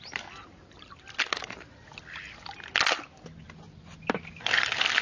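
Water sloshing and splashing as a woven bamboo basket is scooped through shallow river water. Near the end comes a dense, louder clatter, with mussel shells rattling in the basket.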